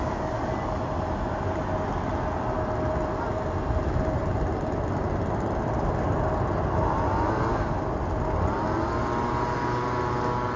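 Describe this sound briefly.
Boeing 787 airliner's jet engines at climb power, heard from the ground as the aircraft climbs away: a steady noise with a held tone.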